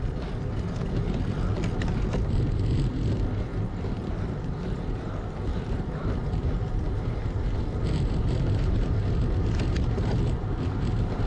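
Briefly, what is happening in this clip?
Bicycle riding over cobblestones: a loud, dense rattling and vibration.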